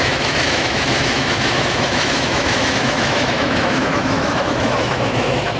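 Union Pacific Challenger 4-6-6-4 articulated steam locomotive passing close at speed with its long train, the steady loud noise of the engine giving way to wheels clattering over the rail joints as the cars roll by.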